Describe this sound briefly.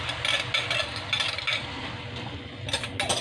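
Spinach frying in olive oil in a pan with a steady low sizzle, as a beaten egg and oat-flake mixture is poured in from a glass bowl, with many light clicks and taps of the bowl and pan.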